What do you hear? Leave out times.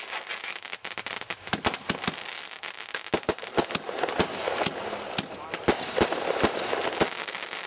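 Consumer aerial fireworks bursting in quick succession.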